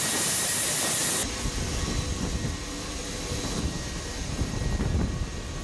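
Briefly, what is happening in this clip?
Aircraft turbine engines running.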